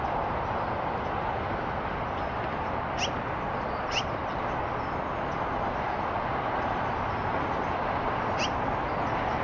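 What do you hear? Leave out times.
Steady rushing outdoor background noise with short, sharp ticks scattered through it.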